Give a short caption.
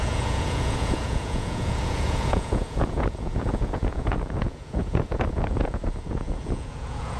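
Heavy diesel engine running steadily, a low drone under a broad noisy haze.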